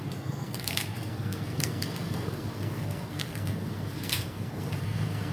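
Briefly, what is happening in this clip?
Steamed, cooled banana-leaf wrapper being unfolded by hand, giving a few short, crisp crackles of leaf over a steady low hum.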